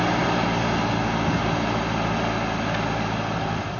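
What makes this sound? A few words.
backhoe loader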